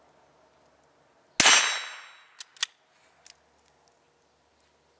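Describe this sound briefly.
A Daisy Legacy 2201 single-shot .22 Long Rifle bolt-action rifle being fired.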